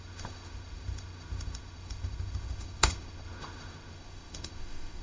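Typing on a computer keyboard: irregular key clicks, with one louder click about three seconds in.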